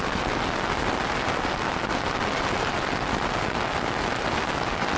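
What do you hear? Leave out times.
Light rain falling steadily on a clear plastic umbrella canopy: a dense, even spatter of small drop ticks with no let-up.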